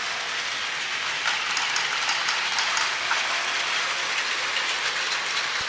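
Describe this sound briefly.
Several battery-powered Plarail toy trains running on plastic track.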